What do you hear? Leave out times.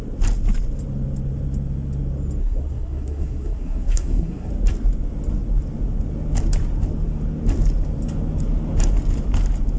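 Car driving along a road, heard from inside the cabin: a steady low rumble of engine and tyres with a faint engine hum. Short sharp clicks and rattles break in now and then, about a dozen times at irregular spacing.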